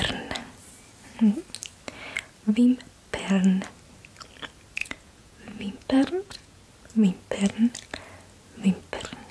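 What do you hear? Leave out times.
A soft-spoken woman's voice saying short, separate words close to the microphone.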